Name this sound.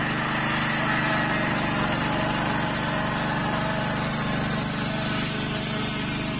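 walking tractor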